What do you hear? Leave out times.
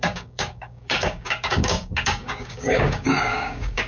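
Irregular clicks and knocks of a screwdriver and fingers working the plastic hinge mounts of a toilet seat on a ceramic bowl, as the mounting screws are tightened.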